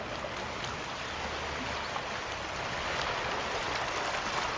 恆春鎮砂島, Pingtung County - Tide
On the coast, Sound of the waves, Birds sound, traffic sound
Zoom H2n MS+XY
Pingtung County, Taiwan